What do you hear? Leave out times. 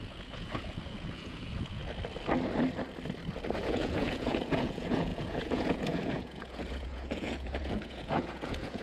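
Mountain bike riding fast down a dirt forest singletrack: tyre noise over the dirt and roots, with the clicks and rattles of the bike over bumps. Wind buffets the microphone.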